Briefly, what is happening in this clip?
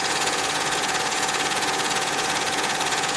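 Steady mechanical whir with a constant high hum over hiss, unchanging throughout, with no separate beats or strokes.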